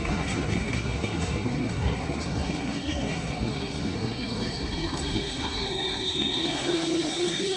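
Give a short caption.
Express train's LHB passenger coaches passing at speed: a loud continuous rumble of wheels on rail.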